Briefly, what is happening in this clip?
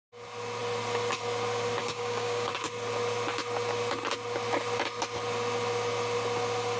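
Steady machine hum.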